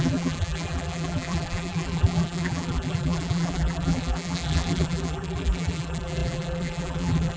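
Steady rushing and splashing water from water slides and their splash pools.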